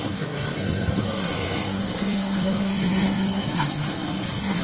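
Steady machine hum with a constant low drone, and a small click about four seconds in.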